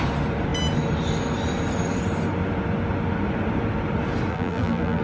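Steady mechanical running noise with a steady hum. A single sharp click comes just after the start.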